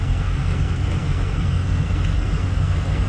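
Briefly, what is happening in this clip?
Diesel truck engine and road noise heard from inside the cab while cruising on the highway.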